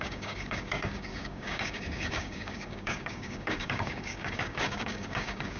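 Chalk writing on a blackboard: an irregular string of sharp taps and short scratches as letters are written. The loudest taps come about half a second in.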